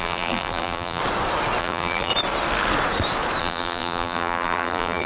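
Footsteps on wooden boardwalk planks, with one sharp knock of a step a little past halfway, over a steady outdoor hiss and small birds chirping.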